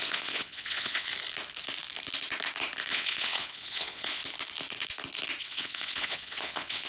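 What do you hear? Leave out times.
Bubble wrap being wrung and crushed by hand, its bubbles popping in a dense crackle of sharp snaps.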